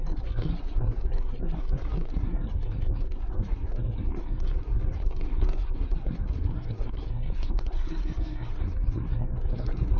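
Steady low rumble of engine and road noise inside a moving campervan's cab.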